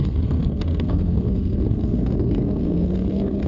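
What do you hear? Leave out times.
Mitsubishi Lancer Evolution's turbocharged four-cylinder engine driven hard, heard loud from inside the cabin over heavy road noise.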